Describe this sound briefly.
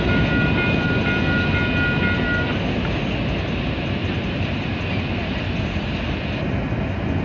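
Canadian Pacific train rumbling away over a level crossing, fading from loud to a steady lower rumble as it leaves.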